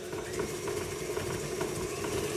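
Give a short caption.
Tilt-head stand mixer running, its paddle beating butter, sugar and vanilla as eggs are added: a steady motor hum with scattered light clicks.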